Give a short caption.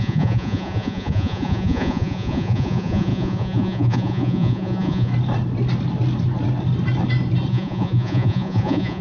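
Clayton and Shuttleworth steam traction engine running along the road, its exhaust chuffing in a quick even beat over a steady low hum.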